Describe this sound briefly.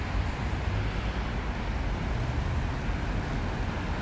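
Steady city street ambience.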